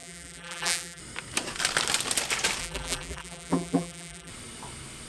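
Crinkling of packaging being handled in a small room, a dense run of crackles in the middle, with a few light clicks before it and two soft knocks near the end.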